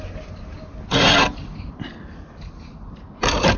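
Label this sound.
cat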